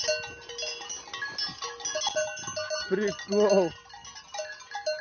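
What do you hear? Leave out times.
Bells on a large flock of sheep clinking and ringing without pause, many small pings at different pitches overlapping.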